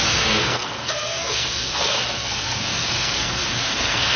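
Compressed air hissing steadily at the spindle while the dynamometer is clamped for a drawbar pull-force test. The hiss dips briefly with a couple of clicks about a second in.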